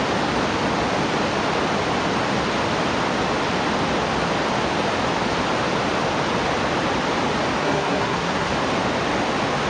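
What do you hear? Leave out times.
Steady, loud rush of a stream's white water pouring down a rocky waterfall.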